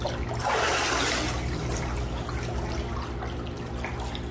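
Pool water splashing as a child swims, with one loud splash about a second in, then water lapping and sloshing.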